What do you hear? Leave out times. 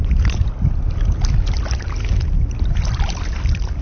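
Water sloshing and splashing close to the microphone as a gloved arm reaches down into the water, over a steady low rumble of wind on the microphone.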